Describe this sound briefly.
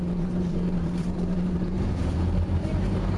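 Scania OmniCity double-deck bus heard from inside the passenger saloon while on the move.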